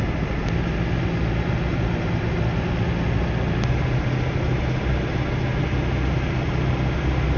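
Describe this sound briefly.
GAZelle Next van driving, heard from inside the cab: a steady low drone of engine and tyres on a snowy road.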